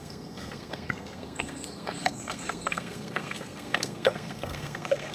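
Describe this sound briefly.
Wooden spoon stirring a liquid sauce in a clear bowl, with irregular light clicks and scrapes of the spoon against the bowl's sides.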